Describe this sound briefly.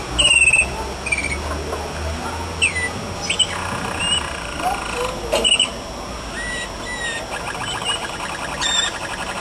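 Male Malinois (Waterslager) canary singing: rolling trills and short gliding whistled notes, with a few sharp clicks.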